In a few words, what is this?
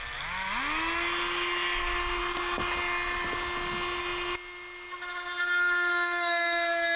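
rotary tool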